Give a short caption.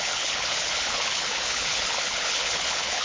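Steady rushing of water cascading down a rock-face waterfall.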